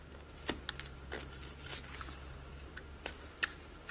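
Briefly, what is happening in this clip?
Carving knife paring and slicing basswood: faint scraping cuts with a few sharper clicks.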